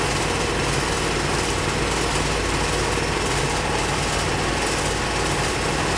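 High-pressure air compressor running steadily under load as it fills a carbon fiber air tank, with tank pressure climbing past 3,000 psi. The level swells slightly twice.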